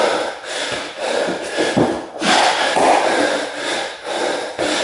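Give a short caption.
A man breathing hard in short, repeated breaths, winded from doing burpees and squats, with soft thumps and rubs of hands and feet on a floor mat.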